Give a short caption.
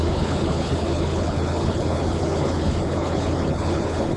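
Kenworth T800 tractor's diesel engine and exhaust stacks running steadily as the truck drives.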